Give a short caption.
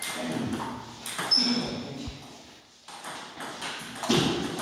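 Table tennis ball striking the table and rubber bats during a doubles rally: a quick series of sharp clicks.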